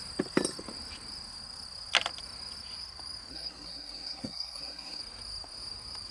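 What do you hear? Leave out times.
Crickets trilling in a steady, high-pitched continuous drone, with a few brief sharper chirps or clicks over it.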